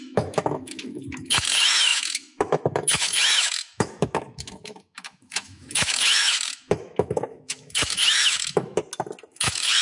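Milwaukee M18 cordless impact gun running in about five short bursts of roughly a second each, with pauses between, as it backs out the 10 mm bolts of the engine's rear main seal housing. The bolts come out easily, being only moderately tight.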